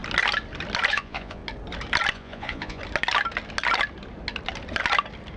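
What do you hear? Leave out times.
A group of performers sounding hand-held bamboo percussion together.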